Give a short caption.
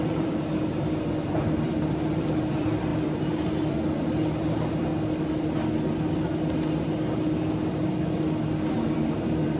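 Steady hum of commercial kitchen machinery.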